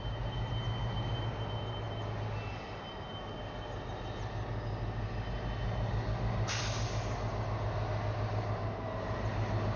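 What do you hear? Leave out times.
Class 60 diesel-electric freight locomotive hauling a loaded stone train at low speed.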